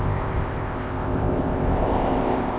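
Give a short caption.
Steady road traffic noise from cars on the street beside the sidewalk, a continuous low rumble that swells slightly a few times without any single distinct event.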